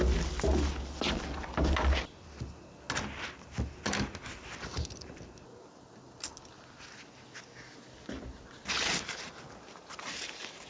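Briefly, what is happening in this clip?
Camping gear handled by hand: nylon fabric rustling and a cord being stuffed into a small pouch.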